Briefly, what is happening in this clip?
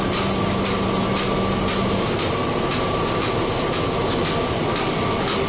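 Komori Lithrone L428 four-colour sheet-fed offset printing press running in production, feeding and printing sheets: a loud, steady, dense mechanical clatter with a continuous whine.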